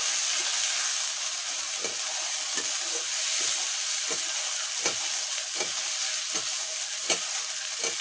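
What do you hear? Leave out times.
Chicken curry frying in oil in a metal kadai, sizzling steadily.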